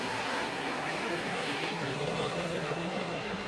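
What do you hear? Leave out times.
Airbus H145 (EC145 T2) rescue helicopter flying overhead.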